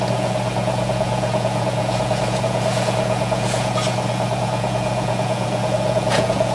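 Steady electrical hum with a higher whine over it, and a few light clicks near the end.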